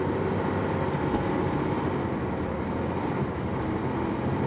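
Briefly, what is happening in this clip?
Detroit Diesel Series 60 diesel engine of a 2002 MCI D4000 coach, heard from inside the bus, running and getting steadily louder.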